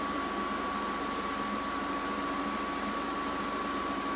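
Steady hum and hiss of a running fan, with faint constant tones.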